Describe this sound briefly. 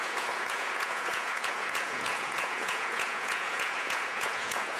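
A large indoor audience applauding steadily for close to half a minute, many hands clapping at once.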